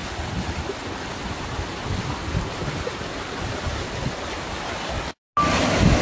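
Wind buffeting the microphone over the steady rush of a mountain stream. Near the end the sound drops out for an instant and comes back louder, with the splashing rush of a small waterfall.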